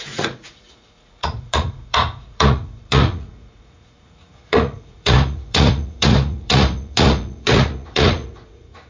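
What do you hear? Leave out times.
A hammer driving nails into the wooden rocker of a rocking horse.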